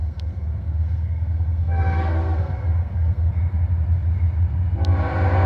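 CSX diesel locomotive's air horn sounding as the train approaches: one blast about one and a half seconds in that fades away, then a second, louder blast starting near the end. Underneath is a low rumble that grows steadily louder.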